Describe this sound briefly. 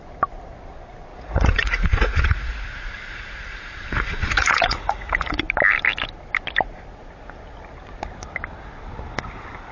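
River water gurgling and sloshing around a submerged camera in the current.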